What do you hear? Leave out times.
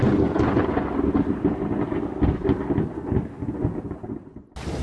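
Heavy rain pouring onto a waterlogged street.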